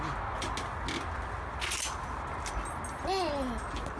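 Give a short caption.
A toddler's brief wordless vocal sounds.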